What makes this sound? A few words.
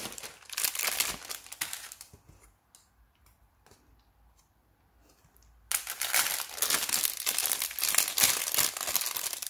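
plastic wrap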